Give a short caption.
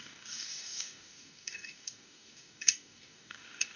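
Light metallic clicking and rattling of bolts and locking nuts being fitted and turned by hand on a steel flex plate at the crankshaft hub, in quick runs of ticks with pauses between and a few short scrapes.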